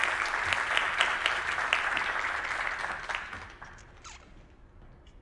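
Audience applauding, fading out about three to four seconds in.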